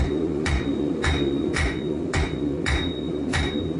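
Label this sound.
hammer on anvil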